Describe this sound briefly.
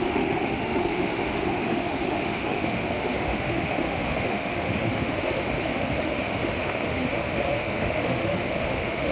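Small mountain waterfall: water pouring steadily over a rock ledge into a pool.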